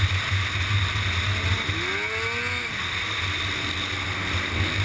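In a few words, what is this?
quad bike engine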